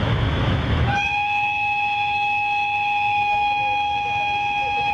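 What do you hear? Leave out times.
Steady rumble of a station platform around an electric locomotive standing ready.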